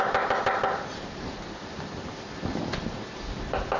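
Chef's knife chopping garlic cloves on a plastic cutting board: quick runs of knocks, about seven a second, one at the start and another near the end.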